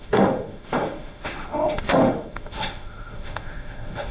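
Homemade swords and shields whacking together in a mock sword fight: two loud hard strikes, about half a second in and about two seconds in, with lighter knocks between and a last strike near the end.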